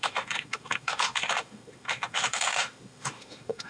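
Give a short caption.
Typing on a computer keyboard.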